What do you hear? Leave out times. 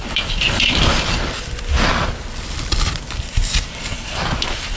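Dry sand-and-cement blocks and gritty sand crushed and crumbled by hand: scattered crunches and trickling grit.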